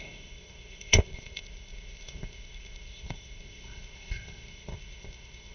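A lighter struck once with a sharp click about a second in, relighting a small tray of methylated spirits, followed by faint ticks and low knocks of the metal stove being handled.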